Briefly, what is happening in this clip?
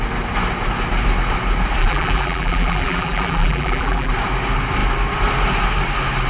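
Vehicle engine running under way, its pitch climbing and falling as it speeds up and slows, over a steady rush of wind.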